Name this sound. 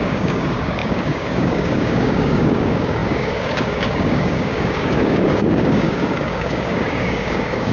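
wind noise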